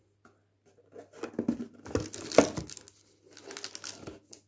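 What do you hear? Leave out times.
Clear plastic wrapping crinkling and rustling in irregular bursts as cardboard jewelry gift boxes are handled and lifted out of a shipping carton.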